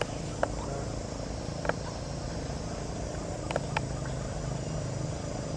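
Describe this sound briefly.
Steady low hum of a motor running.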